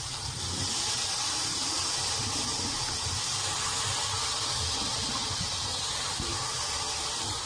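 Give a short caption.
Water sprayed onto semolina roasting in a hot pan, sizzling as a loud steady hiss that slowly fades as the water steams off.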